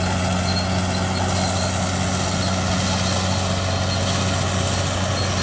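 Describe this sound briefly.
Crawler bulldozer's diesel engine running under load as the blade pushes soil.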